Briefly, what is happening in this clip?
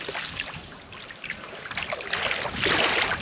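Shallow, calm sea water splashing and sloshing around a wader's legs as a spinning rod is cast.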